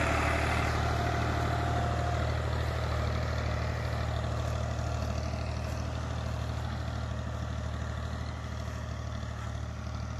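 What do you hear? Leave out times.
New Holland Ghazi tractor's diesel engine running steadily as it drives a front-mounted reaper binder cutting wheat.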